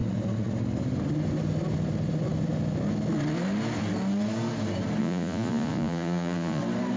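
Rallycross car engines running hard: the pitch holds fairly steady at first, then from about three seconds in it rises and falls repeatedly as the revs climb and drop through gear changes.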